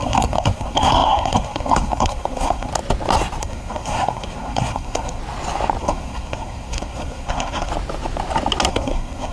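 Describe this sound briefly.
Scattered clicks, knocks and scrapes of a Mercedes 300SD centre console switch panel being worked loose by hand from its trim.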